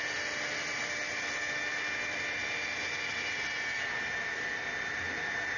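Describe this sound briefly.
A 4 HP, 18,000 RPM spindle of a CNC router running as the head moves across a plastic sheet, most likely routing it. It gives a steady high whine over an even rushing noise, and the whine shifts slightly up or down in pitch a few times.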